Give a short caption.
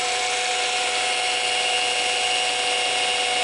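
Central Machinery 44991 mini mill with a belt-drive conversion running and cutting a metal bar held in the vise: a steady machine whine with a harsh, hissing cutting noise.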